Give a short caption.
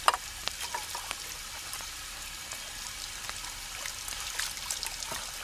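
Kitchen tap running into a stainless steel sink while ceramic bowls are washed under it, with a few sharp clinks.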